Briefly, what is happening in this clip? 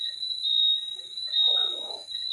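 A steady high-pitched insect trill.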